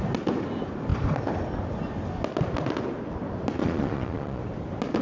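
Aerial fireworks shells bursting overhead in an irregular series of sharp bangs, some coming in quick pairs.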